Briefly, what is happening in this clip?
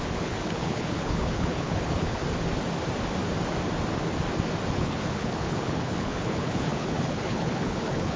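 Ice shove on a lake: masses of broken plate ice grinding and sliding up onto the shore, a steady, unbroken rushing hiss.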